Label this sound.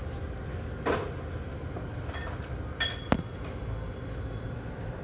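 metal clink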